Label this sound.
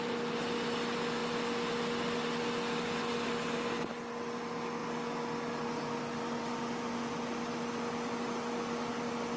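car engine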